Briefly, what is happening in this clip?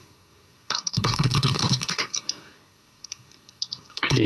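Computer keyboard typing: two quick runs of keystrokes.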